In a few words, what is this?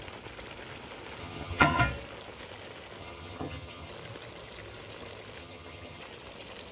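sizzling curry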